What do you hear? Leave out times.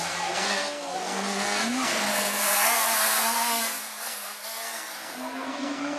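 Peugeot 106 hillclimb car's four-cylinder petrol engine run hard, its note dropping and climbing through lifts and gear changes.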